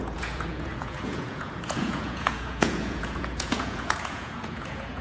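Table tennis ball clicking off the bats and the table in a rally: a run of sharp ticks from about half a second to about four seconds in. Behind it is the steady hum of a large hall.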